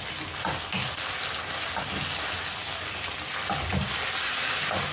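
Sliced onion, capsicum and tomato sizzling in a frying pan as a wooden spatula stirs them, with a steady hiss and a few short knocks of the spatula against the pan.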